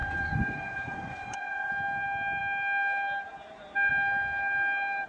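Electric locomotive horn sounding two blasts at one steady pitch: a long blast of about three seconds, then after a brief break a shorter one.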